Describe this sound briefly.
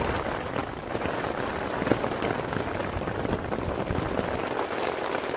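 Heavy rain falling on the tent's fabric, heard from inside the tent: a steady dense hiss of drops with many small ticks.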